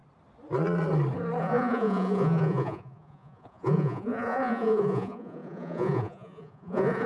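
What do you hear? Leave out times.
Male lion roaring in a long bout: several drawn-out roars that each fall in pitch.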